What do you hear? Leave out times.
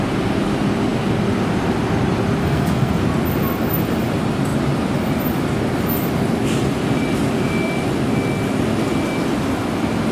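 Boeing 777's twin jet engines at take-off thrust: a loud, steady roar through the take-off roll and climb-out.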